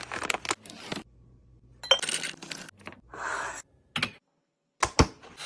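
A crinkly snack pouch being handled and torn open, in several short bursts of crackling. Two sharp clicks come near the end.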